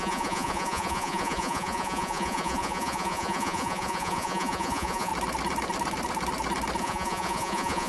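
Air compressor motor in a jump-starter box running steadily with a fast, even chatter over a low hum. The motor was seized and is still stiff; the owner says it sounds like the motor is a bit tight.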